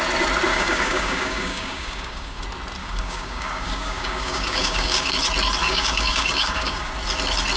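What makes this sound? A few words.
lathe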